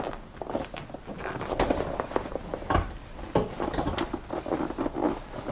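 Vinyl-covered rear seat back of a 1969 Pontiac GTO being worked into place by hand: irregular rustling and scraping with many light knocks of the seat and its frame against the car's interior.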